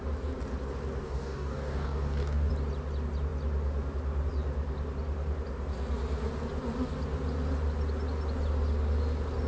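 Honeybee colony buzzing steadily around an open hive while its frames are lifted out for inspection, with a low rumble underneath.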